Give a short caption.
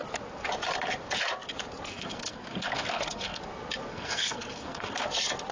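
Irregular metallic clicks, rattles and scrapes from hand work on a wooden rabbit cage with wire-mesh floors, many sharp knocks in quick succession with no steady motor sound.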